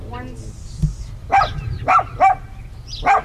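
A small dog barking: a run of about five short, high barks through the second half.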